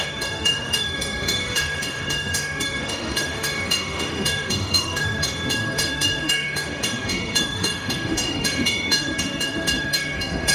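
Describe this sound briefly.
Freight cars rolling past a grade crossing, their wheels clicking over rail joints in a quick, even rhythm over a low rumble. The crossing's warning bell rings on in a steady high tone above it.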